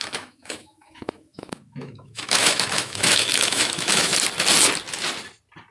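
Clear plastic courier bag crinkling as it is pulled open and a cardboard box is slid out of it: a few scattered crackles at first, then a dense spell of crinkling from about two and a half seconds in to about five and a half.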